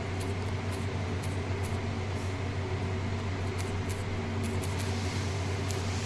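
A steady low mechanical hum, even in level throughout, with faint high clicks scattered through it.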